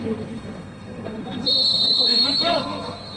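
Players' voices shouting across an empty stadium, with a referee's whistle blown once about one and a half seconds in, held for about a second before it fades.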